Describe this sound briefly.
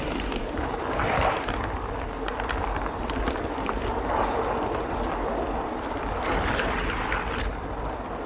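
Model train car rolling along LGB-scale garden-railway track.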